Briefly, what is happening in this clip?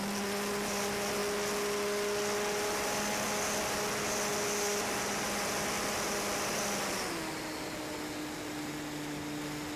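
RC airplane's electric motor and propeller running, heard close up from the plane itself.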